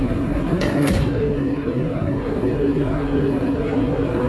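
New York City subway train running, heard from inside the front car: a steady rumble with a steady hum, and a sharp wheel clack about a second in, with a fainter one near the end.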